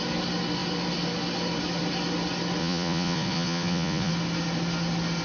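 Ford modular V8 idling steadily just after its first start on a freshly primed oil system, with a steady low hum, heard from inside the car.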